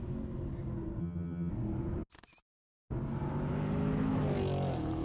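Chevrolet Camaro SS's 6.2-litre naturally aspirated V8 sounding through its exhaust, steady at first, then after a brief dropout about two seconds in, revving up with a rising pitch.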